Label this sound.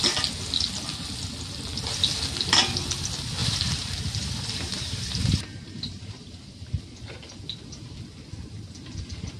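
frying food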